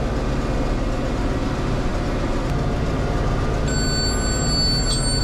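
Tractor engine and round baler running steadily, heard from inside the tractor cab. About four seconds in, the baler's in-cab monitor starts a steady high-pitched beep, the signal before the bale is net-wrapped.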